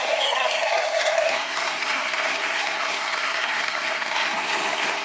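Studio audience applauding steadily, with one long shout of a voice over it during the first second and a half.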